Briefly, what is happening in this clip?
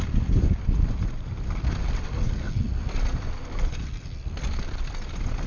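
Wind buffeting an on-board camera microphone as a downhill mountain bike runs fast down a dry gravel trail, with tyre noise on the loose surface and scattered knocks and rattles from the bike over bumps.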